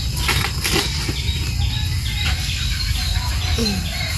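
Garden ambience with faint repeating chirps high in pitch, a few sharp clicks about a second in, and a short, low, falling voice-like sound near the end.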